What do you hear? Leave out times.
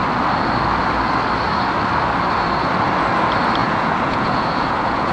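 Steady outdoor ambience of an even hiss-like background noise, with a thin high-pitched tone that keeps breaking off and coming back.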